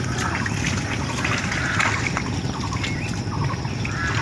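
Small splashes and squelches of hands and feet working in shallow muddy water, with a sharper splash about two seconds in.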